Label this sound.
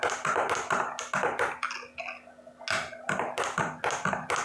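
spoon in glass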